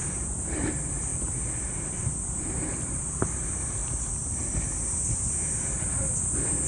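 A steady, high-pitched drone of insects in summer woodland, with slow footsteps on a forest path, a soft step about every two seconds.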